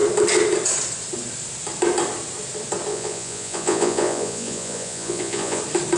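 Utensil scraping and knocking against the inside of a stainless steel stand-mixer bowl, in four separate bursts with a ringing metallic note, the longest near the end.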